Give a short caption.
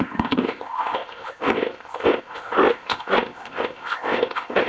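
Hard ice chewed close to the microphone.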